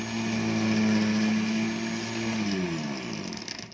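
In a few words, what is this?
electric winch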